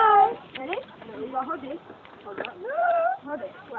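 A girl's high-pitched wordless squealing: one long wavering squeal at the start, then short cries and a rising whine about three seconds in.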